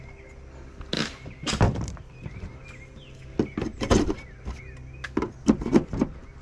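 Irregular knocks, thuds and clatter from hand work on old mobile home gutters and siding, with a few louder impacts among lighter taps, over a steady low hum.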